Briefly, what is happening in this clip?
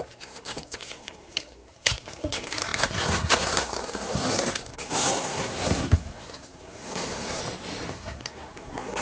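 Pink fiberglass batt insulation being pulled out through a hole in the floor decking and bundled up by hand, rustling and crinkling.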